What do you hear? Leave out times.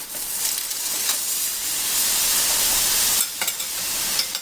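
Steady sizzling from the fish juices collected in the foil inside the hot wok smoker, with a few sharp metallic clinks from the tongs and wire rack as the smoked fish are lifted out.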